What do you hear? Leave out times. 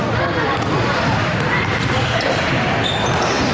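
Basketballs bouncing on a hardwood gym floor amid a continual hubbub of voices, echoing in a large gymnasium.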